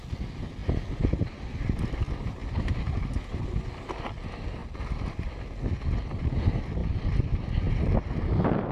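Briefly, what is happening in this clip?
Wind buffeting an action camera's microphone on a downhill mountain bike at speed, with the tyres running over dirt and loose gravel and many short knocks and rattles from the bike over rough ground.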